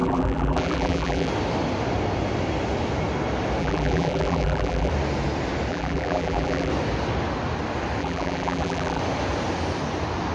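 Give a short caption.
Steady rushing noise of road traffic on the freeway running beside the platform.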